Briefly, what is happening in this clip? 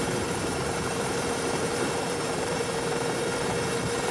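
Helicopter engine and rotor running steadily: a constant drone with a steady whine held at one pitch.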